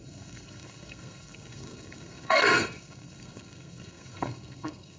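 Curry simmering in a kadai with a low, steady bubbling hiss. About two and a half seconds in, the steel lid is lifted off with a brief metallic clatter that rings for a moment, then a spatula knocks lightly against the pan a few times.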